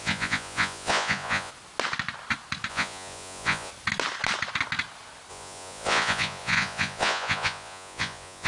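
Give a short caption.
Bubble Blaster roman candles firing.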